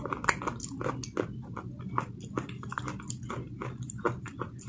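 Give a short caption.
Close-up mouth sounds of someone chewing a wet grey paste.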